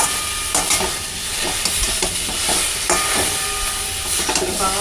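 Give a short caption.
A flat metal spatula stirring boiled eggs in a metal wok of frying masala: scraping against the pan over a steady sizzle.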